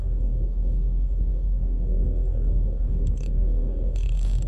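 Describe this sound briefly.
Boat outboard motor running steadily while trolling.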